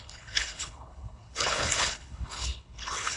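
Water hyacinth leaves and pond water being pushed about by a long bamboo stick: faint rustling, squishing and sloshing in three short swishes, the middle one the longest.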